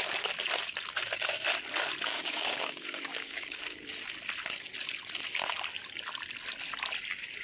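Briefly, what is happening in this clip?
Garden hose water running and splashing over tumbled rocks and tumbling media in a plastic colander as they are rinsed of polish.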